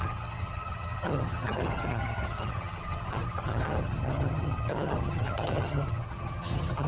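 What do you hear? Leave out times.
Front-loading garbage truck with a Curotto-Can arm: the diesel engine runs with a hydraulic whine that rises and falls with the revs.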